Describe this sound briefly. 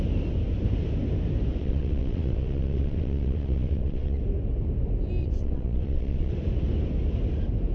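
Airflow of a paraglider in flight buffeting an action camera's microphone: a loud, steady low rumble of wind.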